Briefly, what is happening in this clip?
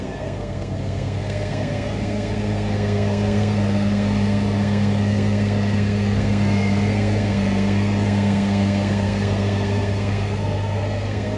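Komatsu PC350LC hydraulic excavator's six-cylinder diesel engine running steadily under load as it digs, a loud low drone, with a brief sharp squeal a little before the two-thirds mark.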